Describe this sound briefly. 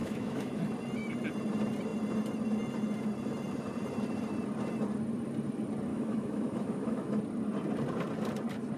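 Diamond DA40's engine and propeller at low power during the landing rollout, a steady drone with a strong low hum, heard inside the cockpit.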